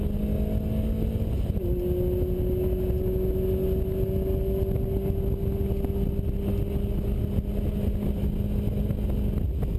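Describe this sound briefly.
Lotus Elise S1's 1.8-litre Rover K-series four-cylinder engine running hard, heard from the open cockpit with steady wind rush.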